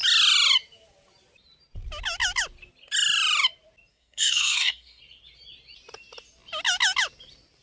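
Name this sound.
parakeet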